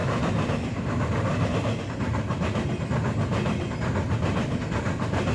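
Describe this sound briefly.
Intermodal freight train rolling steadily past.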